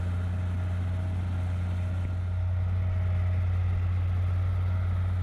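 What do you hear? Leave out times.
Farm tractor's diesel engine running steadily under load as it crawls through deep paddy-field mud on rear crawler tracks, a constant low hum.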